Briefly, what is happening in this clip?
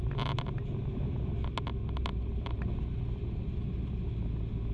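Cabin noise of a twin-turboprop airliner: steady engine and propeller drone on final approach.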